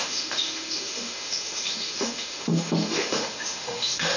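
Food sizzling and crackling in a hot metal wok on a portable gas stove, with a few sharp clinks of a metal spatula against the pan.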